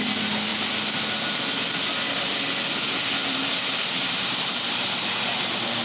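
A steady, even high hiss.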